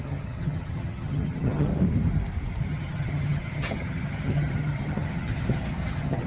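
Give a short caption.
Street ambience on a walk: footsteps on paving over a steady low rumble of wind on the microphone.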